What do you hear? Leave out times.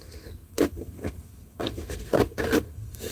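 Metal zipper slider being worked along the teeth of a boot zipper by hand: faint scattered clicks and short scraping rasps.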